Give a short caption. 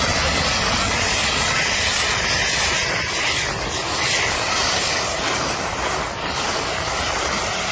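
Jet airliner running on the apron.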